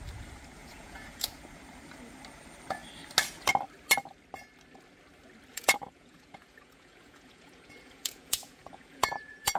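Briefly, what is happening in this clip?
Heavy cleaver knocking on a thick round wooden chopping block while shallots are cut: about ten sharp, irregular knocks, some in quick pairs, over a low steady hiss of running stream water.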